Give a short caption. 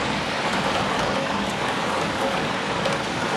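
Heavy rain falling steadily during a thunderstorm, with scattered drops ticking on a nearby surface.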